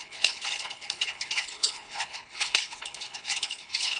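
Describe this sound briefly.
A 140 mm fan's plastic frame and wire fan clips scraping and clicking against the metal heatsink of a twin-tower Phanteks PH-TC14PE CPU cooler as the fan is slid into place.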